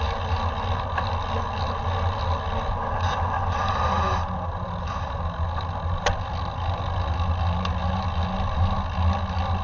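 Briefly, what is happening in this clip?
Mountain bike riding over a trail: a steady rolling rumble with wind buffeting the microphone, and a few sharp knocks from bumps.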